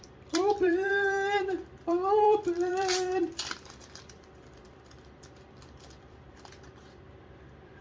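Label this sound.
singing voice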